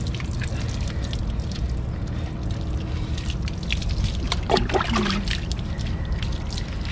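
Water poured from a plastic dipper splashing and trickling over a soapy husky puppy's coat and onto concrete, with hands rubbing the wet fur. A brief voice-like cry sounds about four and a half seconds in, over a steady low background rumble.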